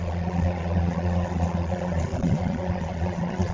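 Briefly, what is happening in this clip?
City bus's engine and road noise heard from inside the moving bus: a steady low drone with a constant hum and scattered small rattles.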